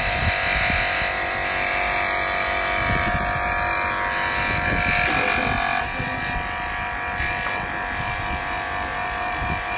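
Wind buffeting the microphone high up on a building, over a steady hum whose tone changes about five and a half seconds in.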